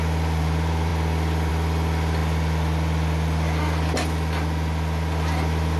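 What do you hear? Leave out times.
TimberKing 2020 sawmill's engine running steadily at idle.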